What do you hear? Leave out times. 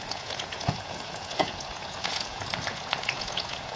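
Besan-battered potato slices deep-frying in hot oil in a steel pan: a steady sizzle full of small crackles and pops.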